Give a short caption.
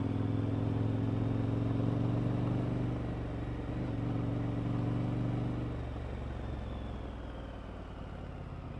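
KTM 1190 Adventure's V-twin engine running through an Akrapovic exhaust on a ride.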